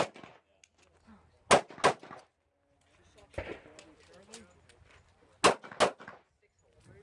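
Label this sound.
pistol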